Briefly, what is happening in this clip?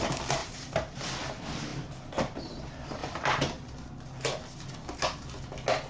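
Irregular clicks, taps and rustles of a hockey card box being opened by hand: shrink wrap cut with a blade, the cardboard box opened, and hard clear plastic card cases taken out and clacking as they are handled.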